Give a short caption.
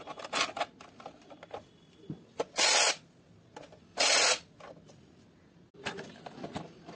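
Irregular clicks, knocks and short rattling bursts of hard plastic from a toy puppy coin bank being handled.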